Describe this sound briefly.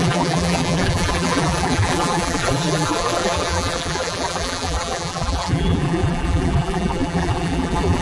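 River water rushing and churning through a channel cut in a breached sand berm, its standing waves breaking, a dense steady noise with wind buffeting the microphone.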